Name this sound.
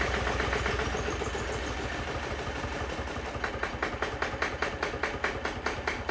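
diesel engine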